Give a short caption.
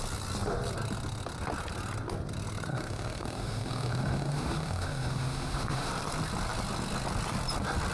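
Enduro mountain bike riding over a rough dirt and stone singletrack: tyre and trail noise with the bike rattling and many sharp knocks from bumps.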